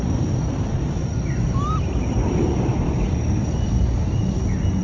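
Outdoor background rumble, steady and low-pitched, with two short chirping calls about two seconds apart and a faint steady high tone.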